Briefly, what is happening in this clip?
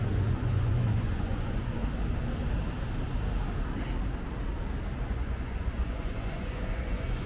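City street traffic.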